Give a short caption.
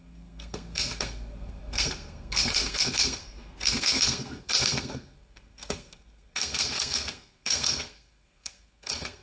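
Wide-carriage Olympia SG1 manual typewriter being typed on.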